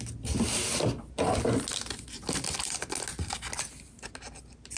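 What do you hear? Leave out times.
A trading-card booster pack wrapper being torn open and crinkled in a series of short, irregular rips and rustles.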